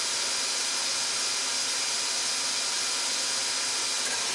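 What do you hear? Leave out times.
Citizen Cincom M16-VIII Swiss-type CNC lathe running: a steady hiss with several steady whining tones.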